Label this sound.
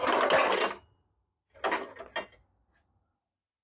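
hardware clatter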